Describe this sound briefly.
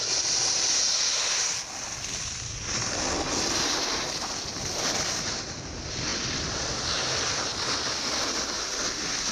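Snowboard sliding and scraping over icy, hard-packed snow at speed, a loud steady hiss that eases briefly a couple of times, with wind buffeting the action camera's microphone.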